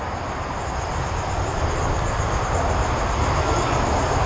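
Steady outdoor rumble and hiss picked up by a mask-mounted action camera as the wearer walks along a wooded trail, growing slowly louder. Faint high insect chirping repeats evenly above it.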